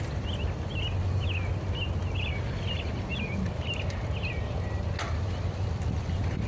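Mountain bike rolling along a dirt trail, a steady low rumble. A run of short high chirps sounds through the first half, and a single sharp click comes about five seconds in.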